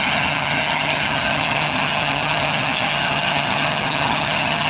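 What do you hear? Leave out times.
Engine of a 1964 Massey Ferguson 35 tractor running steadily while it pulls a plough through the field.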